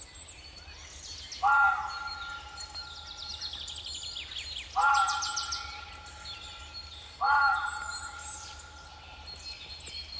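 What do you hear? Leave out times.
Forest birds calling.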